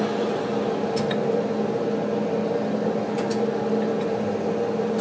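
A 60-inch Monarch T-lathe running with a steady electric hum from its AC drives and servo motors as the cross slide power-feeds. A few faint clicks sound over it.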